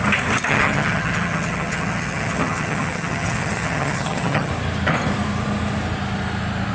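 Hydraulic excavator's diesel engine running steadily, a low even drone.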